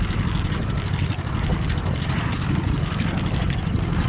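Small fishing boat's engine running steadily under way, with water rushing and splashing along the hull.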